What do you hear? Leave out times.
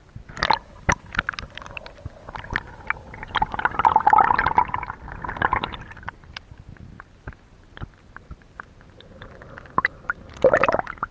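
Water gurgling and sloshing around a camera held in a shallow stream, with scattered clicks and knocks.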